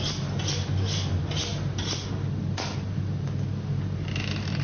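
Steel knife blade being stroked against a sharpening steel, even scraping strokes about two a second, then a sharp click about three seconds in and a short run of quick scrapes near the end, over a steady low hum.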